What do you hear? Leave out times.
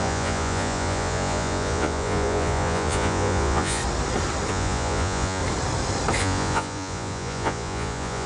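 Kitchen knife chopping cilantro on a wooden cutting board: a few scattered taps.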